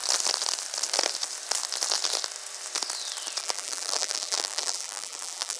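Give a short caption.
Very-low-frequency natural radio turned straight into sound: a dense crackle of sferics, the radio clicks from distant lightning, with patches of high hiss. About four falling whistles sweep down in pitch, the whistlers that lightning signals make after travelling along the Earth's magnetic field.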